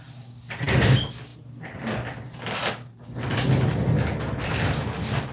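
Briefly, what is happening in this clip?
Irregular knocks and rustling as a person rummages for something away from the microphone.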